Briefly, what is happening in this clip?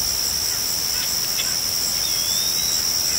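Steady high-pitched chorus of insects such as crickets.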